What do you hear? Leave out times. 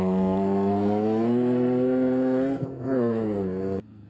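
Rally cars on a gravel stage, one after another, engines revving hard with the pitch rising and falling through gear changes as each brakes into the corner and accelerates away. Each car's sound breaks off abruptly before the next.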